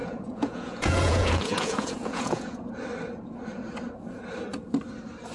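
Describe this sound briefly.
A paper magazine crackling and rustling as it is forced into a train's seat-back pocket.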